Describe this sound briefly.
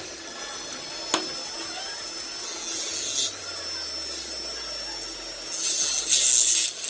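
Small DC motor running with a white plastic (PVC sheet) pulley disc on its shaft while a knife blade is pressed against the spinning edge to trim it, giving a steady motor hum with scraping.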